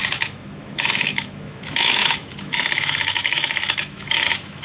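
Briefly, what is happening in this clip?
Drivetrain of an RC buggy turned by hand through a wheel, back-driving an original (version one) Castle Creations 2200kV brushless motor: about six bursts of rapid ticking as the wheel is spun again and again.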